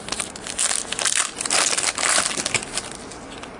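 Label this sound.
card pack wrapper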